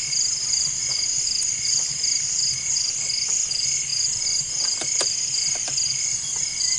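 Crickets chirring in a steady night chorus: a high, finely pulsing trill with a lower pulsing call beneath it.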